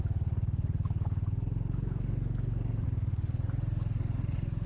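Small motorcycle engine running steadily at low speed, heard from on the bike, with a few faint knocks as it rides over a rough, muddy dirt track.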